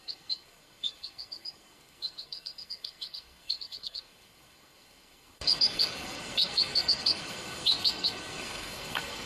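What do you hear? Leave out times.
Chicks peeping.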